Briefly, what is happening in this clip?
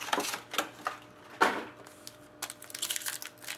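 Foil trading-card packs crinkling in irregular rustles and crackles as they are handled and pulled from their box.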